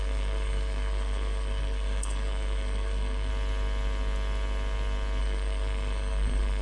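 Steady electrical mains hum: a low drone with a stack of many steady tones above it, unchanging throughout.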